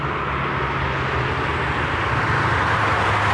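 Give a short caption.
Mercedes A45 AMG's turbocharged 2.0-litre four-cylinder engine and exhaust, heard in several abruptly cut stretches.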